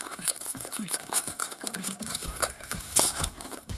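Foil wrapper crinkling as it is peeled off a hollow chocolate ball, with a run of quick sharp clicks and cracks as the ball is broken open and the plastic toy capsule inside is handled.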